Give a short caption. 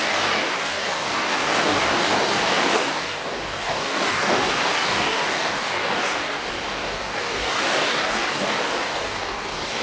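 Calm sea washing onto the shore.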